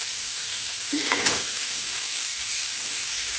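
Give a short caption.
Sliced chicken sausage sizzling steadily in hot olive oil in a frying pan, freshly added to the heated pan.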